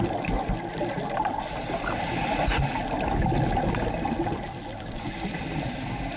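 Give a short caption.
Scuba regulator breathing underwater.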